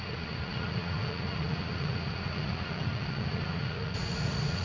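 Loud, steady heavy-machinery drone: a deep rumble with a faint high whine above it.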